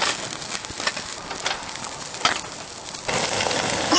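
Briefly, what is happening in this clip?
Open wood fire crackling under a grill grate: a steady hiss with many sharp, irregular pops.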